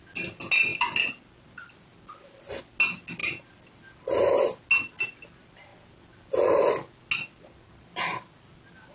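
A metal spoon clinks against a ceramic mug several times, each clink ringing briefly. Later come two loud slurping sips from the mug, about four and a half and six and a half seconds in, with a few light taps of the spoon in between.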